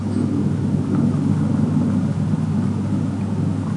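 A calico cat purring up close: a steady low rumble that swells and eases slowly, as with its breathing.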